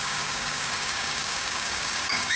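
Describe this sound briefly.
Tomato-based curry paste sizzling steadily as it fries in a non-stick pan.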